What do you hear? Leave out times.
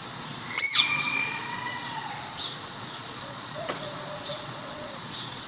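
Black-throated grosbeak (bico-de-pimenta, Saltator fuliginosus) calling.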